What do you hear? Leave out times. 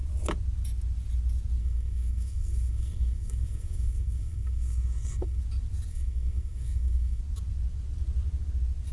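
Hands handling and fitting small 3D puzzle pieces.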